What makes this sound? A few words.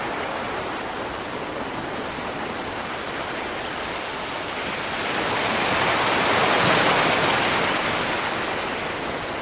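ocean waves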